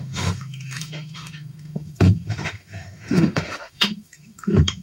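Close-up chewing of a mouthful of rice, with a few sharp clicks and scrapes of a metal spoon on a plastic plate; a low steady hum runs through the first couple of seconds.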